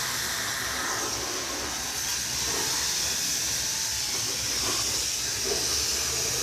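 High-pressure water jet from a pressure washer lance spraying over a tractor, a steady hiss with a low steady hum underneath.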